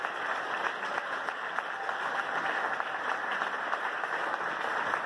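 A large audience applauding steadily, many hands clapping at once in a standing ovation.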